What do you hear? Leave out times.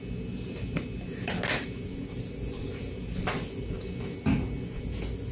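A plastic squeeze bottle being handled: about five short clicks and taps.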